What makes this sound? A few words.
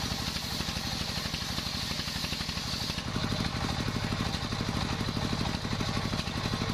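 circular saw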